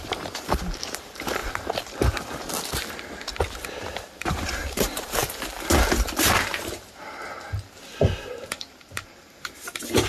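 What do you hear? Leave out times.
Footsteps of a person walking over grass and dry pine-forest floor: irregular, light crunching and scuffing steps, a few louder than the rest.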